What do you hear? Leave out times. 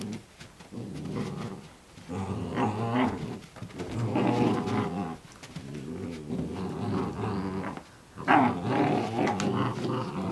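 Two ten-week-old Alaskan Malamute puppies growling as they play-fight, in stretches broken by short pauses.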